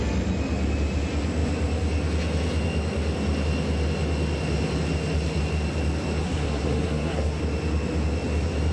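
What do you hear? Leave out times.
Freight train cars rolling by with a clickety-clack of wheels over rail joints.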